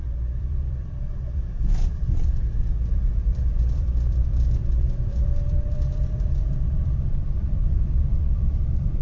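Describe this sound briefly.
Car driving slowly, heard from inside the cabin: a steady low rumble of engine and tyres.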